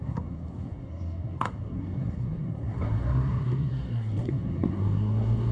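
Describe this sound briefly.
A steady low engine hum runs throughout, with a few sharp metallic clicks of parts being handled.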